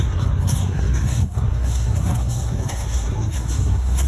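A car engine idling, a steady low rumble.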